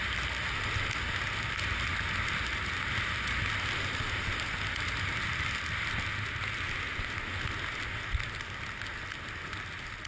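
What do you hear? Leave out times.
Skis sliding and scraping steadily over groomed snow on a downhill run, over a low rumble of wind on the camera, with a few sharp knocks.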